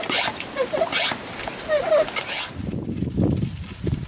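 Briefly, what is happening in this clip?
Hand-pump garden sprayer being pumped up to pressure.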